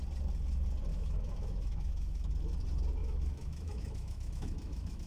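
Delivery truck's engine running as it drives, heard from inside the cab, with a deep steady rumble and light rattling. The rumble eases off about three and a half seconds in.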